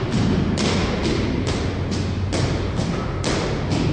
Bundesbank, Leibnizstr. - Eingangshalle, Treppe, Schritte
04.12.2008 11:45: Eingangshalle, Treppe, Schritte / entry hall, stairway, footsteps